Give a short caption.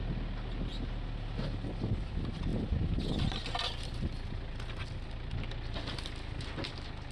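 A vehicle driving slowly over rough bush ground: a steady rumble of engine, tyres and wind on the microphone, with jolts and rattles from the uneven track.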